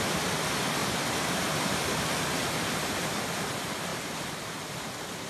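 Steady rushing of small waterfalls and a rocky moorland stream, a dense, even roar of falling and tumbling water that eases slightly in level in the second half.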